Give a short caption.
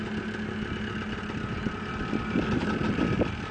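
Dirt-bike engines running as two motorcycles pull away.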